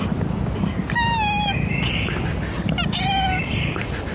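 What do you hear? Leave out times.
Tabby cat meowing.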